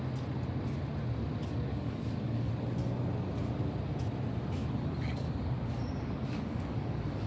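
Steady low rumble of city road traffic and idling engines, with faint sharp ticks about twice a second.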